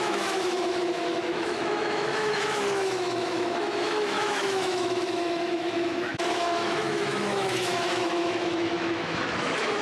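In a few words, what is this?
race car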